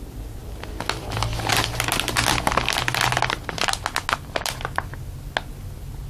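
Plastic snack bag of yam chips crinkling as it is handled and turned over in the hands. There is a dense run of crackles for about four seconds, then a few single crinkles near the end.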